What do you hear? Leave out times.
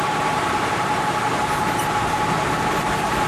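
Marker pen writing on a whiteboard, faint scratching strokes over a steady electrical hum that carries two steady tones.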